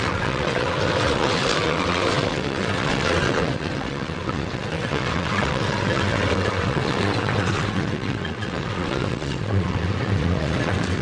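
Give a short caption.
Freight train of tank cars rolling past, a steady rumble of steel wheels on rail with clickety-clack over the rail joints.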